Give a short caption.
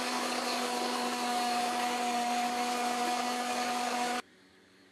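A few light metallic clinks.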